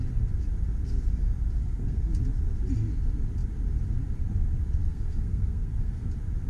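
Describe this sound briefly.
Trenitalia passenger train running slowly, heard from inside the carriage: a steady, deep running noise, with faint scattered clicks.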